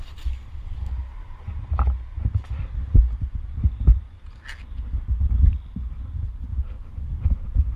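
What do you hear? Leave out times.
Folding pruning handsaw cutting ash branches.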